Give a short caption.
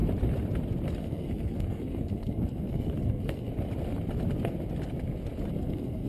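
Downhill mountain bike riding fast over a rough dirt trail, heard through a GoPro Hero 2's microphone: a steady low rumble of tyres and trail with scattered sharp clicks and rattles.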